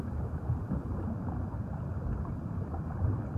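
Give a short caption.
Steady low underwater rumble and wash of moving water, with no distinct events.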